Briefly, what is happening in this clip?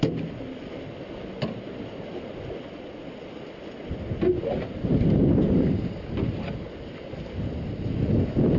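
Rotary screw fish trap turning in a river.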